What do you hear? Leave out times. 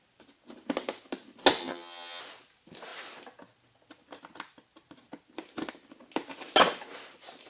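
Needle-nose pliers pulling metal staples out of a cardboard shipping box: short scrapes and tearing of cardboard with scattered sharp clicks.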